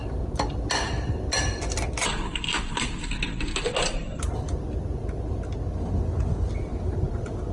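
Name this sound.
kitchenware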